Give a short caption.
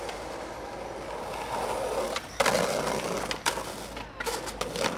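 Skateboard wheels rolling on pavement.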